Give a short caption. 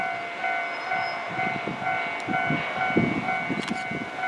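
Japanese level-crossing warning bell ringing steadily with rapid repeating tones, while a former Nankai electric train rumbles in and slows into the station.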